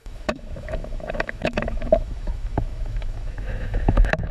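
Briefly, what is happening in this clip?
Muffled underwater sound from a camera below the surface: a continuous low rumble of water against the housing, with scattered clicks and knocks.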